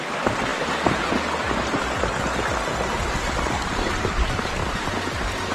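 Mountain stream rushing steadily, with a few faint clicks over it.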